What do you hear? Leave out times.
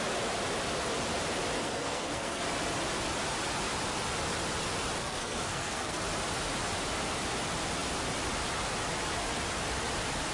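A loud, steady wall of noise-like din made from dozens of overlapping, sped-up video soundtracks mixed on top of one another, so dense that it sounds almost like static. A few faint held tones drift through it.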